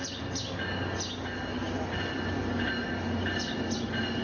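A train rolling by: a steady low rumble of wheels on rail, with thin high wheel squeals that come and go and scattered clicks.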